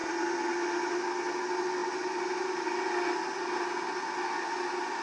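Baldor 7.5-horsepower three-phase motor running at steady speed on a 400-watt Mitsubishi FR-S520SE variable-frequency drive, a drive far too small for the motor. It gives one steady whining tone over a hiss.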